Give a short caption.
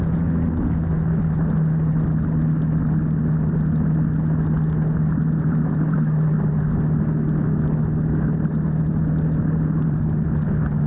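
Ducati S2R's air-cooled L-twin engine running at a steady highway cruise, a strong even drone under a rush of wind and wet-road noise.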